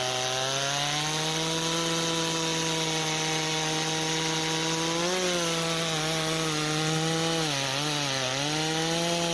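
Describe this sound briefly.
Farmertec Holzfforma G660 two-stroke chainsaw cutting through a big dry hardwood log at full throttle, its engine pitch sagging and recovering under the load.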